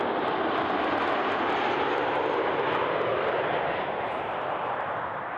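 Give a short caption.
Twin-engine jet airliner's turbofan engines passing low overhead on landing approach.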